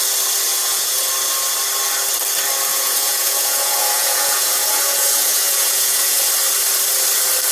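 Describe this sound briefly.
Tsukune patties sizzling in oil in a frying pan.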